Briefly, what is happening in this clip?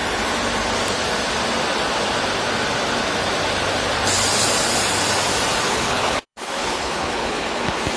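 Madrid Metro 2000A-series train's steady running noise as it moves along the platform.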